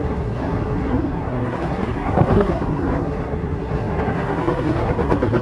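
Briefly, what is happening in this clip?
Intermodal freight train cars rolling past close by.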